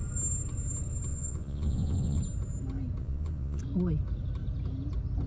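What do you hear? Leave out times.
Car engine running at low speed, heard from inside the cabin as a steady low rumble.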